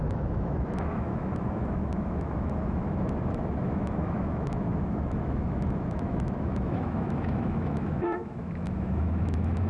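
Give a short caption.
Road traffic heard from inside a moving car: steady engine and tyre noise with a low hum that comes and goes.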